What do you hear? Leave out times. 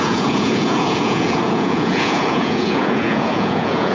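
Small twin-engine business jet taking off.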